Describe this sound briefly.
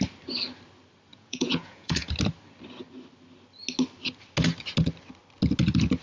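Typing on a computer keyboard: quick clusters of keystroke clicks broken by short pauses.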